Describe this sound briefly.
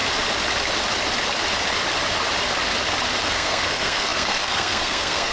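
Steady rushing of water pouring over a small stone weir.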